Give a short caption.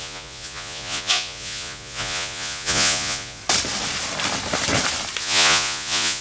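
Digging around a bamboo shoot in forest soil and dry leaf litter.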